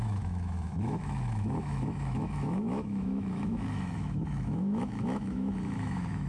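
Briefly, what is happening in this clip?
Mercedes-Benz GL500's V8 revved repeatedly while standing still, through an aftermarket exhaust with its vacuum valve open (straight-through loud mode). The pitch rises and falls several times in quick succession.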